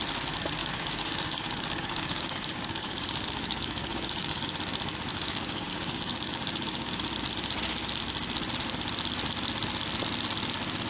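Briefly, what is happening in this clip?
Motorcycle engine running steadily at cruising speed, mixed with steady wind and road noise, as heard from a camera mounted on the moving bike.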